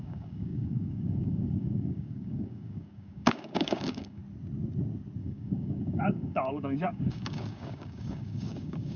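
A single sharp 5.56 NATO rifle shot, an M193 round fired from an AR-style rifle, about three seconds in, followed by a brief echo.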